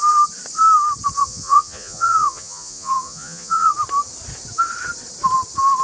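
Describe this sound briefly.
A person whistling a tune: one clear note that wanders up and down in short phrases with brief breaks between them.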